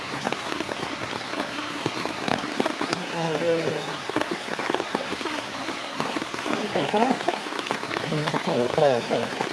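Steady heavy rain falling on forest foliage, a continuous hiss with many individual drops ticking. A few short wavering calls rise over it, about three and a half seconds in and again twice near the end.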